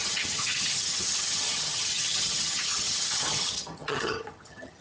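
Kitchen tap running steadily into a stainless steel sink, shut off about three and a half seconds in, followed by a single short knock.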